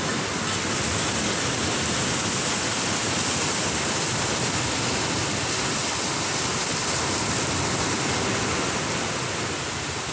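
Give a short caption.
Ocean surf breaking steadily.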